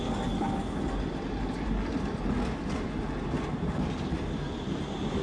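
Low-floor tram passing close by on curved street track: a steady, loud rumble of steel wheels on rails, with a thin high wheel squeal held above it.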